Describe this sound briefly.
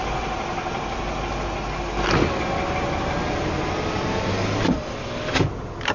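Inside a car cabin: the engine runs with a steady low rumble as the car rolls slowly into a parking space.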